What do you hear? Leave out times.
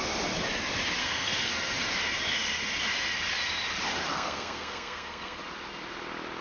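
Intercity passenger train passing through the station at speed: a loud rush of wheels on rail with high whining tones.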